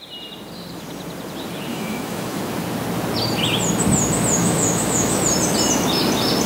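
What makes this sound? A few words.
birds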